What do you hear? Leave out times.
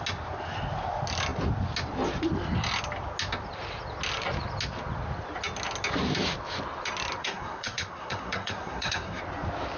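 Hand ratchet wrench clicking in short, irregular runs as bolts are run in on a truck frame's cross-member.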